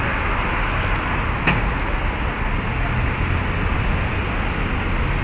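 Street ambience: steady road-traffic noise, with one brief click a little under one and a half seconds in.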